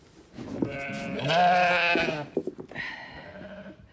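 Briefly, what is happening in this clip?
Zwartbles sheep bleating over and over, about ten long calls with short gaps between them. These are lambs calling for their freshly shorn ewe, which they do not recognise by look or smell.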